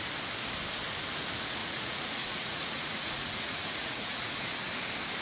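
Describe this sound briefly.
Waterfall rushing: a loud, steady hiss of falling water.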